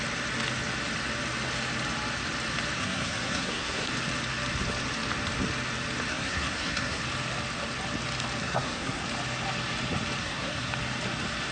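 Large thatched-roof farmhouse fire burning: a steady rushing noise with a few sharp crackles and pops. A steady engine hum runs underneath.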